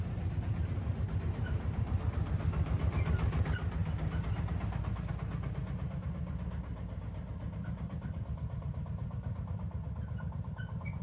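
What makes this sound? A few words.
truck engine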